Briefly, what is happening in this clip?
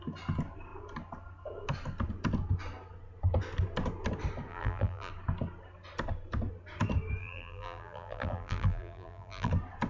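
Computer keyboard being typed on in irregular runs of keystrokes, over a low steady hum.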